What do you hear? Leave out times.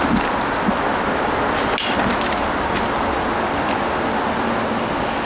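Spring-loaded bonsai pruning scissors snipping Lebanon cedar twigs.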